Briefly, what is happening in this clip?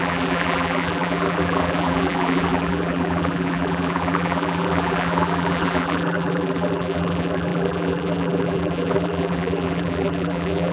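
Road traffic.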